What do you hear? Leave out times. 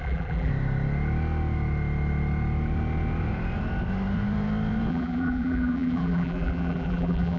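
1982 Yamaha XS400 Maxim's parallel-twin engine running on the road.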